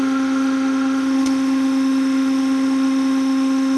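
Elliot 8-20 surface grinder running with its hydraulic table feed switched on: a steady, even hum with a few fainter overtones above it.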